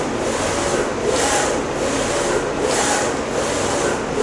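WER A1 ED6090UV LED flatbed UV printer printing: its print-head carriage shuttles back and forth along the rail with a steady mechanical whir, swelling about every second and a half as each pass goes by.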